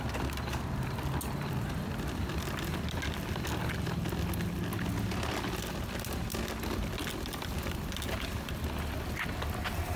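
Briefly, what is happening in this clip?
Plastic wheels of a toddler's ride-on toy rolling over a concrete sidewalk: a steady low rumble with scattered clicks and knocks.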